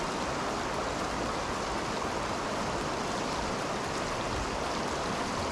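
Upstream mountain river running, a steady rush of water.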